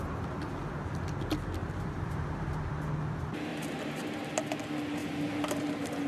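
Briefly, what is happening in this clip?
Outdoor urban ambience: a steady hum of traffic with scattered sharp taps.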